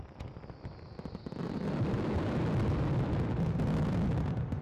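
Fireworks: a rapid run of pops that swells about one and a half seconds in into a dense, continuous crackle of reports lasting about three seconds, then eases off near the end. A falling whistle sounds over the first couple of seconds.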